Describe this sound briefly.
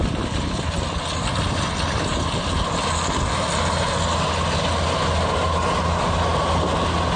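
Kubota DC60 rice combine harvester running while cutting and threshing, its diesel engine and threshing drum giving a steady hum. It grows louder as the machine draws nearer.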